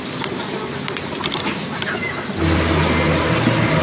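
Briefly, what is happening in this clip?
Outdoor ambience of chickens clucking, with small birds chirping faintly and scattered light clicks.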